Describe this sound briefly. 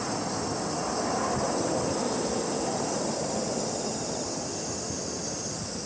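Steady, high-pitched chorus of insects.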